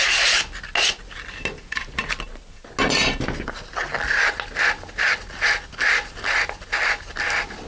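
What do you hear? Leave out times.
220-grit sandpaper on a sanding stick rubbed against the cut edge of a plastic nose cone, smoothing the edge.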